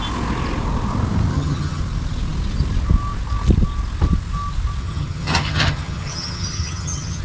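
Distant beeping at one steady pitch, evenly pulsed about three times a second, in two runs a few seconds apart, over a steady low rumble, with a few short knocks in between.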